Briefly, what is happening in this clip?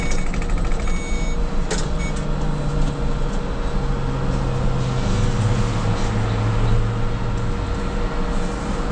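Škoda 27Tr trolleybus heard from inside the vehicle: a steady low rumble with a constant electric hum.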